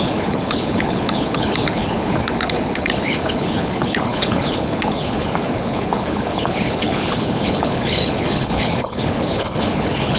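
Small songbirds chirping and calling in short, high notes, more often in the last few seconds, over the steady low rush of a flowing, flooded river. A few faint ticks sound in the first half.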